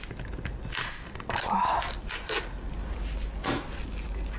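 Sharp cracks and snaps of a cooked brown crab's hard shell as it is pried and broken apart by hand. There are about six of them, spaced irregularly.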